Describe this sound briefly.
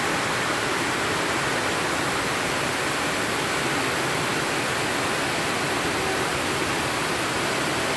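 Heavy rain pouring steadily on the station roof, platforms and tracks.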